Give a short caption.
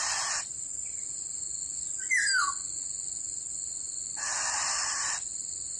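Black-naped oriole calls repeated at even spacing, as from a lure recording.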